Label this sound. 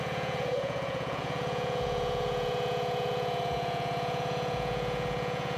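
lawn mower engine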